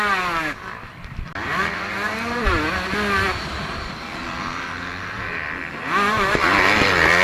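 Motocross bike engine heard from on board while racing, revving up and down as the throttle opens and closes and the gears change. It falls away briefly about half a second in and is loudest near the end.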